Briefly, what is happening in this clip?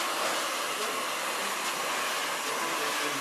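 Hand-held hair dryer with a concentrator nozzle running steadily at full blow, loud and even.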